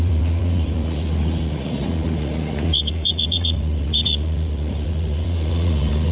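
Steady low drone of a Bangladesh Railway intercity train's diesel engine running. A few short, high-pitched chirps come about halfway through.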